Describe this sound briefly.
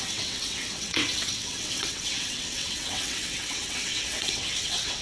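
Knife tapping against a ceramic plate as paneer is cut into cubes.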